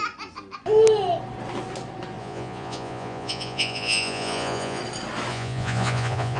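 A baby laughing, then a short falling voice-like call about half a second in, followed by dry cat food rattling into a bowl from a bag a few seconds later, over a steady low hum.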